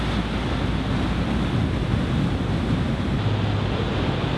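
Steady rush of surf on a sandy beach, with wind on the microphone.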